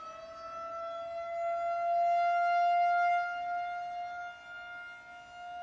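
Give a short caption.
Federal Signal 2001-SRN rotating electromechanical warning siren sounding its steady Alert tone.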